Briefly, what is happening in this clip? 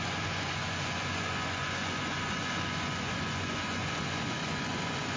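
Kubota ER-447 combine harvester running under load as it cuts rain-flattened (lodged) rice.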